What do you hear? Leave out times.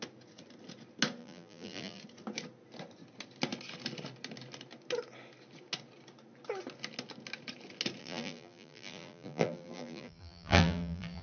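Scattered plastic clicks and snaps from an HP 15q laptop's bottom case as its clips are worked loose by hand, mixed with knocks of the laptop being turned over and handled on a wooden table.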